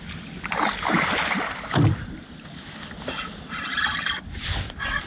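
Water splashing as a hooked pike thrashes at the surface beside the boat, with one loud thump about one and a half seconds in.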